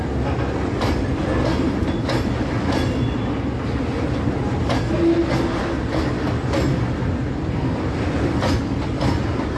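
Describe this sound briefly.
Steel wheels of passing goods wagons knocking sharply over a rail joint, the knocks often in quick pairs as each bogie's axles cross, over a steady rumble of the rolling train.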